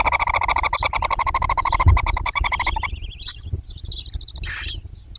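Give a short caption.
Barn owls in the nest calling.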